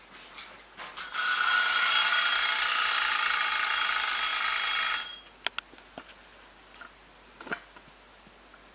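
A bell ringing steadily for about four seconds and then cutting off suddenly, followed by a few sharp clicks.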